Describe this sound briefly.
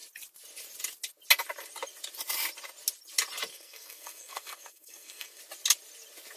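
Scattered clicks, taps and knocks of small objects being picked up and set down.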